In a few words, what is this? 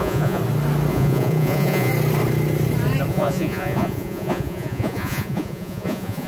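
vehicle engine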